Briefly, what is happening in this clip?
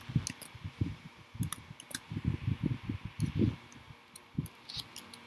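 Computer keys clicking in irregular clusters as the user types and switches between editor and browser, over low muffled knocks.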